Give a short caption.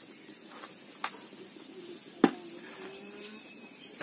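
A small hatchet chopping into a whole green jackfruit.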